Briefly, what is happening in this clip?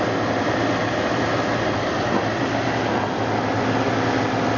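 Heavy off-road competition truck's diesel engine working under load on a steep, muddy climb, its revs rising and falling repeatedly as the driver feeds the throttle.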